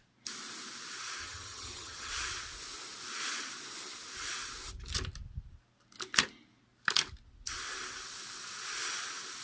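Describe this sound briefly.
Airbrush spraying: a steady hiss of air and paint in four long bursts, with short rustles of a paper stencil being handled in the pauses between them.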